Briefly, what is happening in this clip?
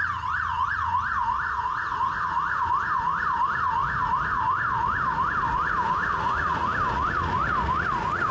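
Emergency vehicle siren on a fast yelp.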